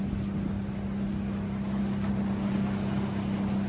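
A motorboat's 40 HP engine running steadily under way, a constant drone over the rush of water and wind.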